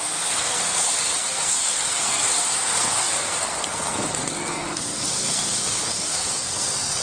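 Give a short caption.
Batter sizzling with a steady hiss in the hot cups of a khanom khrok (Thai coconut pancake) pan as more batter is poured in.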